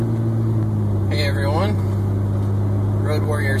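Steady low drone of a pickup truck's engine and road noise heard from inside the cab while driving.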